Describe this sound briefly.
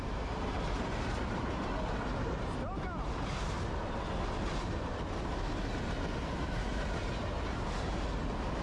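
Norfolk Southern freight train's loaded container cars rolling past at speed close by: a steady, loud noise of steel wheels on rail with faint, irregular clicks over the rail joints.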